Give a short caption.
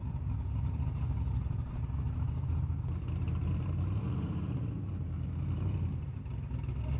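Supercharged 1957 Chevrolet's engine running.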